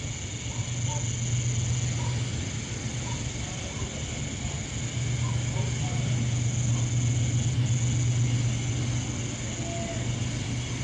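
Steady high-pitched trill of night crickets over a low steady hum.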